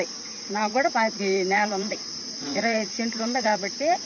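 A woman talking in two phrases over a steady, high-pitched insect chorus, typical of crickets, that drones without a break.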